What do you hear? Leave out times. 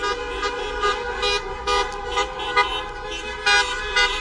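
Many car horns honking at once in a protest caravan: several steady held horn tones overlapping with many short, repeated toots from the passing cars.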